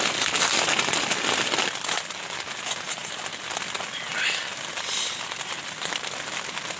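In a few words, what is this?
rain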